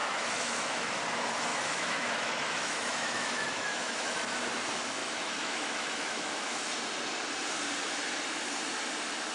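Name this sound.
jet engine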